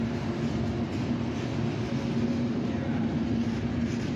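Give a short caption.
Intercity passenger coaches rolling past as the train departs, a steady loud rumble with a low hum and scattered clicks of wheels over rail joints.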